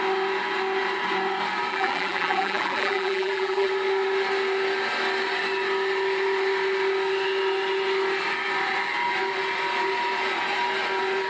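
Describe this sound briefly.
Cross-flow water turbine and its generator running steadily. A loud, even mechanical hum with a strong constant whine sits over a rushing noise.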